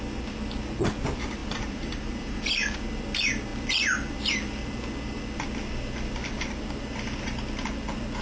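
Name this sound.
budgerigar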